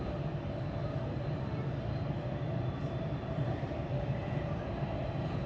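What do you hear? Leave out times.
Dubai Metro train running between stations, heard from inside the car: a steady rumble.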